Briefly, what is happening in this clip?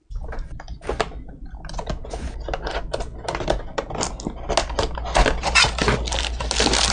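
A cardboard trading-card box is opened and its foil card packs are pulled out, giving a run of crackles, crinkles and sharp clicks.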